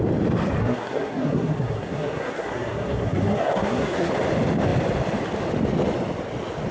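Gusty wind buffeting the microphone over sea waves washing against the rocks.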